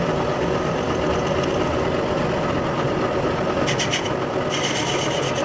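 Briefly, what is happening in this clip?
Metal lathe running with a cutting tool skimming the inner braking surface of a motorcycle wheel's brake drum: a steady machine hum with the scrape of the cut.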